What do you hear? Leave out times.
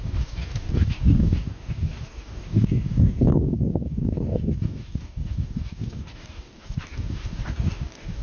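Two small curly-coated dogs play-fighting.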